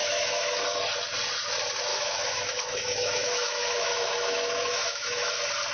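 JF 50 Maxxium forage chopper running under load, chopping whole corn plants and blowing the chopped silage out of its spout: a loud, steady rushing noise with a constant hum from the machine.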